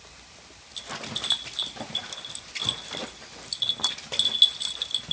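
Dachshund puppy growling over its chew bone in a string of short, uneven bursts, starting about a second in.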